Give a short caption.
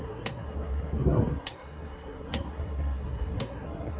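Diesel freight train passing.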